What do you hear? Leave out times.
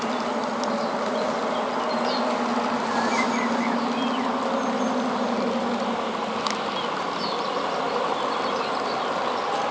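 Outdoor meadow ambience: flying insects buzzing past, their hum wavering in pitch as they come and go, over a steady hiss, with scattered short high bird chirps throughout.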